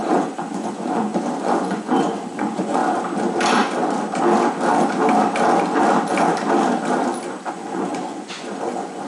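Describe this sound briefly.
A homemade one-way gearbox clattering and clicking as its lever is rocked back and forth to drive a propeller in one direction.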